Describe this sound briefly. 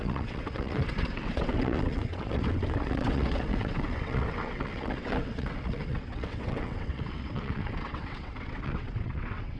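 Mountain bike descending fast over rough trail: wind buffets the action camera's microphone over the rumble of tyres on rocky dirt and the steady rattle and knocking of the bike's chain and frame.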